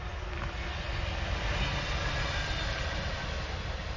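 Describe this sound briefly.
Class 66 diesel-electric locomotive passing on its own with no wagons, its two-stroke V12 diesel engine running with a heavy rumble.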